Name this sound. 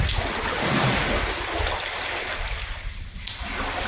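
waves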